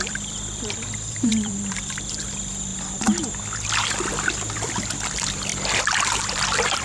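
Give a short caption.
Hands splashing and trickling in shallow muddy paddy water in irregular small splashes.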